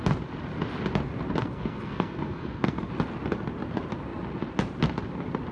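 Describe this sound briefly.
Aerial fireworks display in full barrage.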